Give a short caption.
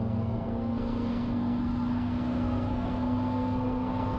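Outboard motor on a center-console boat throttling up and running at speed.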